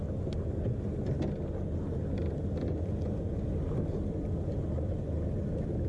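Bass boat's outboard motor running steadily as the boat moves across the lake, a loud low drone.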